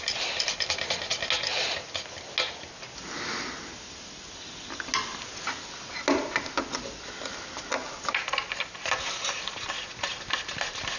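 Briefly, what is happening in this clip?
A screw being turned in by hand with a screwdriver through a metal casement-stay fitting into a wooden window frame: irregular small clicks and scrapes of the screwdriver tip working in the screw head.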